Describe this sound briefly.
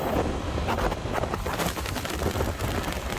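Wind buffeting the microphone of a moving scooter at road speed, a continuous rushing roar with heavy low rumble, with engine and tyre noise underneath.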